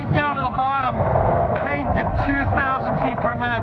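A man's voice over the steady rush of wind past an open microlight trike diving in a steep spiral with its engine off; the wind grows louder about a second in.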